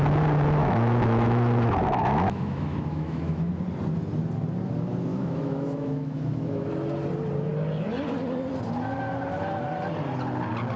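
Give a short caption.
Drift cars' engines revving hard and held high while the tyres squeal and skid through smoky slides, with several cars sliding in tandem. The loudness jumps up and down several times, and the engine pitch climbs and falls between slides.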